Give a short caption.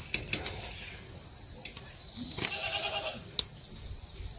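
Insects chirring steadily in a high, even tone, with a few faint sharp snaps as marigold flower heads are picked by hand.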